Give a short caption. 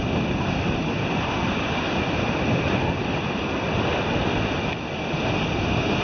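Ocean surf breaking and washing in the shallows, with wind buffeting the microphone.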